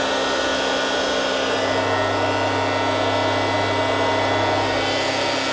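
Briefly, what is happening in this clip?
Makita 2012NB thickness planer with a helical carbide-insert cutter head running steadily.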